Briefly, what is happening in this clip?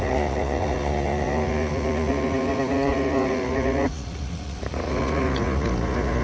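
Tiny chihuahua growling.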